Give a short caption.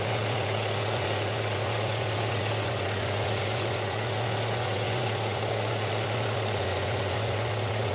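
International Harvester farm tractor's diesel engine idling steadily, a constant low drone that holds the same pitch throughout.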